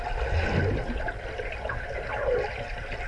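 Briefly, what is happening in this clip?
Swimming-pool water heard through an underwater camera: a steady wash with a few faint swishes from swimmers kicking nearby.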